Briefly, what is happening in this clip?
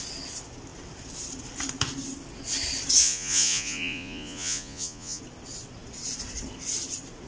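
Hands rustling through curly wig hair on a wig head as it is gathered and tied up: soft scratchy rustles on and off.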